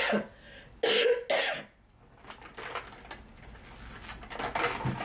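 A woman's dry cough: three coughs, one at the start and two more close together about a second in. Then quiet sipping through a straw.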